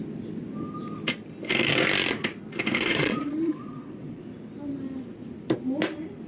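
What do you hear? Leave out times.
Small neodymium magnetic balls clicking and snapping together as layers are pressed into a block, with sharp single clicks, quick runs of clicks and short rattling bursts as rows of balls shift against each other.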